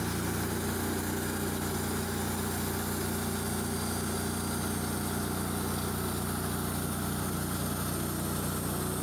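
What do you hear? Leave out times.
Wood-Mizer LX150 portable band sawmill running steadily at full throttle as the blade cuts a board from a red oak cant.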